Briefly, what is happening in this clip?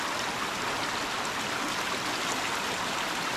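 Shallow river rapids running over stones: a steady, even rush of water with no change.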